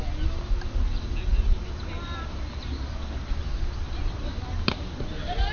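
Wind rumbling on an outdoor microphone, with faint distant voices from the field and stands. About four and a half seconds in comes a single sharp pop, a pitched baseball landing in the catcher's mitt, and a voice rises just after it.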